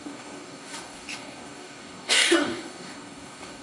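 A person coughing once, sudden and loud, a little past halfway, over quiet room tone with a few faint clicks earlier on.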